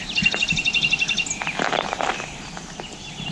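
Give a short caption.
Songbirds singing: rapid trills and short warbling phrases, with a few scattered footsteps crunching on a gravel track.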